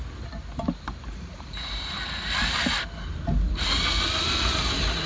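Cordless drill, switched out of hammer mode, driving a screw into vinyl siding: a few small clicks, then the motor runs for about a second, stops briefly, and runs again for the last couple of seconds.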